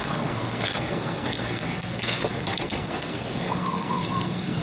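Long-tailed macaque eating: a few sharp crackling clicks as it bites and handles its food, with a faint wavering squeak about four seconds in.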